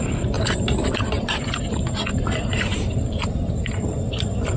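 People eating: spoons clicking and scraping against a camping cook pot and rice bowls, with chewing, as a scatter of short sharp clicks.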